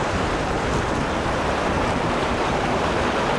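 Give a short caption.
Choppy inlet water rushing and splashing against a boat's hull and wake, with wind buffeting the microphone.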